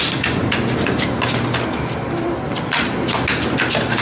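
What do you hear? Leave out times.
A tarot deck shuffled by hand, making a quick, irregular run of sharp card clicks and snaps with short pauses.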